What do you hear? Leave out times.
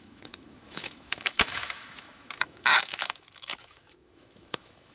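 Dead wooden pole being levered against a tree trunk and snapped by hand: a series of sharp wood cracks.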